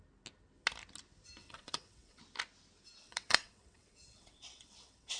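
Clicks and knocks of AA batteries being fitted into the battery compartment of a red plastic doorbell unit, with the plastic housing handled; the sharpest click comes about three seconds in, and a scratchy rustle follows near the end.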